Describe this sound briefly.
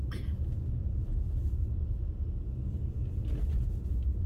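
Steady low road rumble heard inside a moving car's cabin while driving on a snow-packed road.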